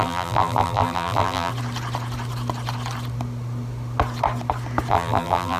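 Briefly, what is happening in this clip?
A pen stirring paint into lotion in a container: irregular taps and clicks of the pen against the container, in short clusters, with soft wet mixing sounds between.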